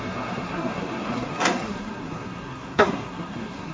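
LeBlond Regal 15C gear-head engine lathe running at a low spindle speed: the motor and headstock gearing give a steady hum with a faint high tone in it. Two sharp clunks come about a second and a half and three seconds in.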